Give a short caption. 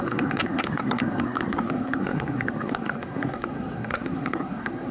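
Rain heard from inside an action camera's sealed waterproof housing: a steady muffled hiss with frequent irregular sharp taps of raindrops hitting the plastic case.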